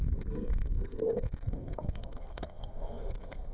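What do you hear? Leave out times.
Sea water sloshing and gurgling against a waterproof camera as it dips in and out of the surface, with a heavy low rumble and many irregular splashes and knocks.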